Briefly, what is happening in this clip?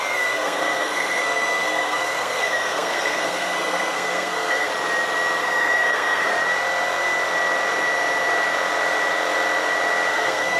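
Milwaukee M18 Fuel Super Sawzall reciprocating saw running flat out in clean-cut mode with its orbital action off, a used blade slowly sawing through a 4x6 timber. A steady high motor whine sounds over the rasp of the blade, unbroken throughout.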